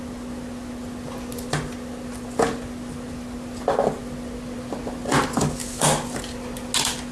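Scattered sharp clicks and knocks of PC hardware being handled, about seven of them with the loudest near the end, as a memory stick is moved to another slot on the motherboard. A steady low hum runs underneath.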